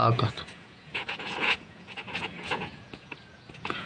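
A man's voice speaking a word at the start, then a pause filled only with faint, soft sounds.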